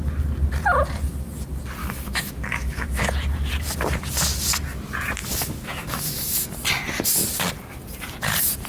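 Pug playing rough with a plush toy: a string of short scuffling, rustling and mouthing noises as it grabs and shakes the toy, with one short squeal sliding down in pitch about a second in.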